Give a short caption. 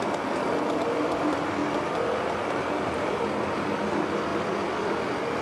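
O-scale model train rolling along the track: a steady rumble of wheels on the rails with the hum of its drive.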